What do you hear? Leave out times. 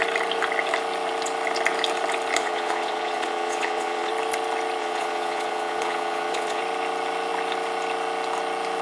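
Keurig single-cup coffee maker brewing into a mug: its pump runs with a steady hum as hot water pours through.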